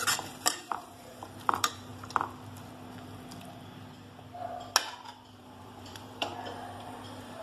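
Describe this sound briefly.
A metal slotted spoon stirring vegetables and water in a cooking pot, knocking and scraping against the pot in a run of irregular sharp clicks.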